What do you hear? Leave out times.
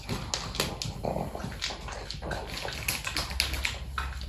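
Pug feeding at a bowl on the floor: irregular wet smacking and clicking mouth sounds.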